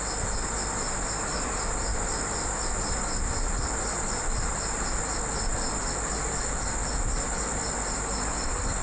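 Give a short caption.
Steady, high-pitched insect trilling, a continuous fast-pulsing drone.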